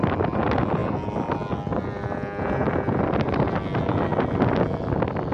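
Wind buffeting the microphone in loud, gusty rushes. A faint steady hum shows through the wind for a second or two in the middle.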